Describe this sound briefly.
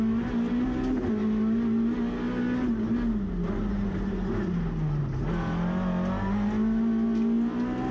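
Lada VFTS rally car's four-cylinder engine at full stage pace, heard from inside the cabin. It revs hard and holds high.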